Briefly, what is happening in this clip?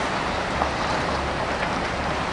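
Distant freight train behind two 060-DA diesel-electric locomotives approaching: a steady rushing noise with a low engine hum underneath.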